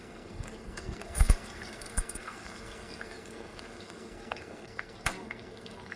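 Fish pieces shallow-frying in hot oil in a wok, sizzling steadily, with a few sharp pops from the oil.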